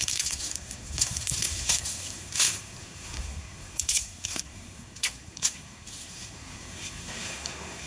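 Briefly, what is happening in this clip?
Dry wooden sticks cracking and snapping as they are broken and pulled apart by hand, in an irregular string of sharp cracks with rustling between them.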